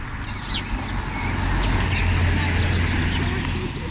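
Outdoor street ambience: a low rumble that swells and fades over a few seconds, with a few faint bird chirps.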